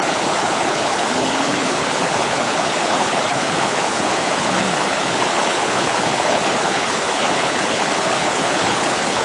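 Steady rush of fast river rapids, water tumbling over rocks in a constant, unbroken noise.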